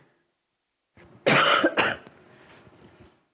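A person coughing: one short double cough about a second in, loud and harsh.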